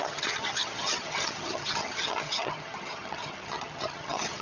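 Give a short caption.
Tobacco hornworm (Manduca sexta) caterpillars chewing tobacco leaf, picked up by a microphone held against the leaf.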